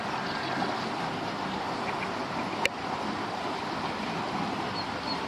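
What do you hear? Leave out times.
Steady rushing of flowing river water.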